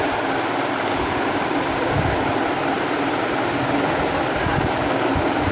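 Steady, even background hiss of room noise, with a few faint low bumps about one and a half, four and a half and five seconds in.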